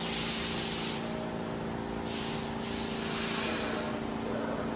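New York City subway train's air brakes hissing in two bursts, the second shorter, over the steady hum of the train standing at the platform.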